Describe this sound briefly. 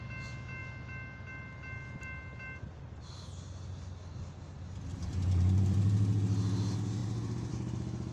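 Railroad crossing bell dinging in a steady repeated pattern over the fading rumble of a passing train.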